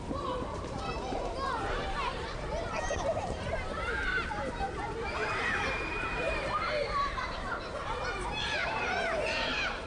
Rondje Tellegenbuurt, Amsterdam, Nederland - Hard versus Zacht / Hard versus Soft
(description in English below)
Dit gebied zit vol tegenstrijdigheden. Het ene moment sta je op een plein vol spelende kinderen, het andere moment bevindt je je in een oase van rust. Het hofje laat geluid van buiten nauwelijks toe.
This area is full of contradictions. One moment you'll find yourself on a square loaded with playing and screaming children, the other moment you're in an oasis of silence. The courtyard hardly allows any sounds from outside.
Amsterdam, The Netherlands